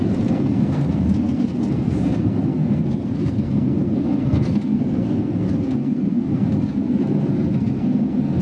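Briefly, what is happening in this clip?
Lynton & Lynmouth Cliff Railway car, a water-balanced funicular, running up its steep track: a steady wheel-on-rail rumble with scattered light clicks.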